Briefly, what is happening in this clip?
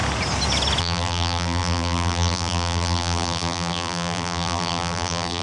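Hooves of a horse trotting on a sand arena, with small birds chirping high in the background.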